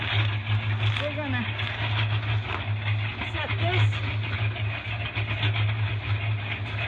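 An engine running steadily with a low, evenly pulsing hum, with a few faint clicks.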